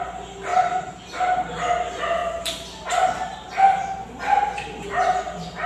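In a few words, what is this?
dog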